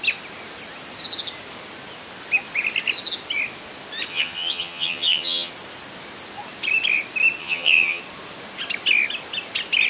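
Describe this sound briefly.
Birds chirping and singing: quick series of short, high chirps and sweeping whistles with brief pauses between them.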